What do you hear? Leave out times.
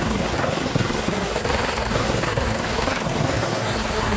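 Military turbine helicopter running close overhead: steady rotor and engine noise with a high turbine whine that slowly creeps up in pitch.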